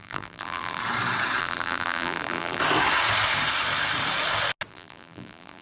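OO gauge model train running along the track close by: a steady whirring rush of motor and wheels that cuts off suddenly just before five seconds in.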